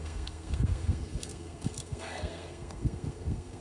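Low, steady wind rumble on the microphone, with a few light knocks and scrapes from a metal hammock stand being worked down into soft sand. The loudest knock comes about a second in.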